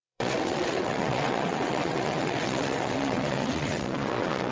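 Express train running at speed, heard from outside the coach: a steady, loud rush of wheel and track noise. It starts abruptly about half a second in.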